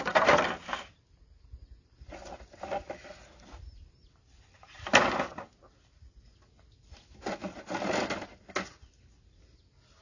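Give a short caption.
Bamboo being worked by hand.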